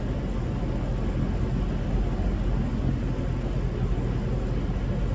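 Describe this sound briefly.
Steady low outdoor rumble.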